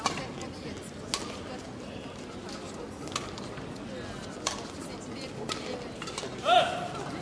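Badminton rally: a shuttlecock struck back and forth by rackets, sharp cracks a second or two apart, over a steady crowd murmur in a sports hall. Near the end a short rising squeal, the loudest sound, stands out.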